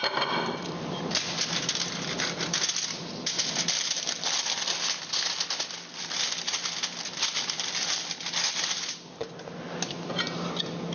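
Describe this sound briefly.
Aluminium foil crinkling and rustling in irregular bursts as it is handled and folded up around a slab of meat, with a few sharp clicks of kitchen handling.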